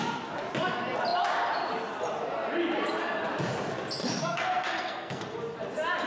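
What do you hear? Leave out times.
Volleyball rally in a gymnasium: the ball is struck with sharp smacks again and again, among shouts from players and spectators, echoing in the large hall.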